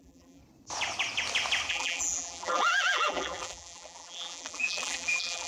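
A horse whinnying, starting about half a second in: a quavering run of rapid pulses, then a high arching cry, with more calling toward the end.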